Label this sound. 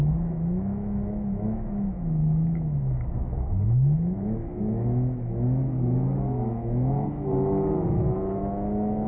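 car engine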